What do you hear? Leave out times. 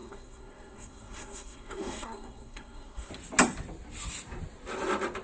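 Renault Mégane I bonnet being shut.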